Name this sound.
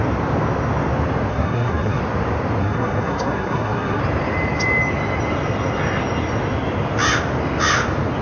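crow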